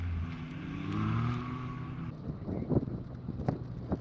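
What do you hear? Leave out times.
Can-Am Maverick X3 side-by-side's turbocharged three-cylinder engine driven hard on a dirt stage.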